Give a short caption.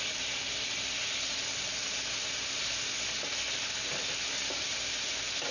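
Diced beef sizzling in a frying pan, a steady hiss, as it is stirred with a slotted spatula.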